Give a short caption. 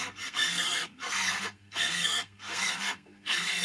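Blue micro servos driving a 3D-printed droid arm back and forth.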